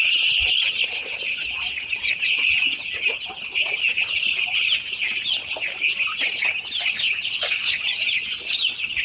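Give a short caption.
A shed full of week-old chicks peeping continuously.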